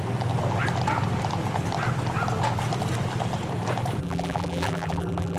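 Horses' hooves clip-clopping on a paved street: many irregular, overlapping strikes from a mounted column, over a steady low hum.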